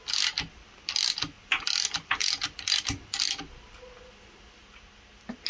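Hand ratchet clicking in about eight short strokes over three seconds, running down the camshaft sprocket bolt on a Mopar 360 engine before it is torqued. A couple of faint clicks follow.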